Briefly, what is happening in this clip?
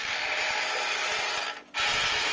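Small electric motors and gearboxes of remote-controlled toy Daleks whirring as they drive across a tiled floor.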